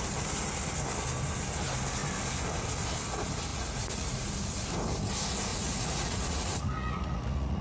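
A lit fuse and a pile of granulated sulfurless black powder, made with sugar in place of sulfur, burning with a steady hiss. There is a short louder puff about five seconds in, and the hissing cuts off about six and a half seconds in.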